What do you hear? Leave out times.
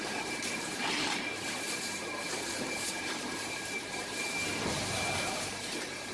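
Busy fish-market background noise.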